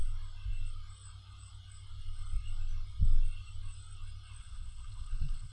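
Room tone between words: a faint, steady low hum in the microphone with a thin high whine, and one soft low bump a little after three seconds in.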